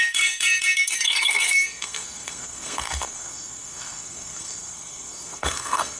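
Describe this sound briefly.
Steel rod knocking and scraping casting sand out of a freshly poured aluminium casting.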